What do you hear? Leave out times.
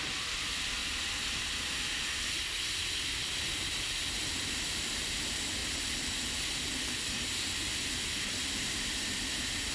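Wind rushing over a shoulder-mounted action camera on a 2017 Honda Fireblade SP at track speed. Under it.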